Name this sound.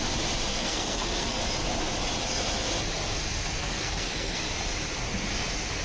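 ambient noise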